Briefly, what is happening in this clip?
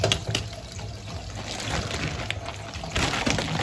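Tap water running and pouring into a plastic bowl in a stainless steel kitchen sink, with the crinkling and crackling of a wet plastic bag being handled.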